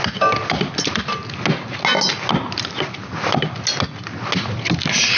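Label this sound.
hatchet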